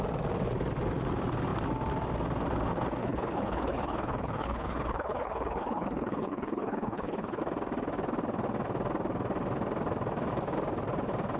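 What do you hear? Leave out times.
Automatic car wash machinery working over the car, heard from inside its cabin: a loud, steady rumble and rush of rotating brushes and water on the body.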